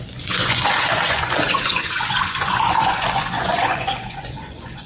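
Blended gooseberry drink pouring from a mixer jar through a fine mesh strainer, splashing and trickling into the bowl below; it starts about half a second in and dies away toward the end.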